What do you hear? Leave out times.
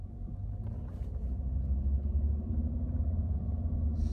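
Car driving, heard from inside the cabin: a steady low rumble of road and engine noise. The engine note rises and falls a few times as the car speeds up and slows, with a few light knocks and rattles.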